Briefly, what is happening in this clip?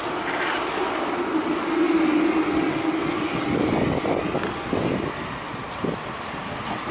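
Valmet MLNRV2 articulated tram pulling in to a stop.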